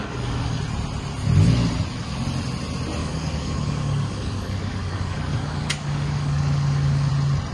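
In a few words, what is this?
motor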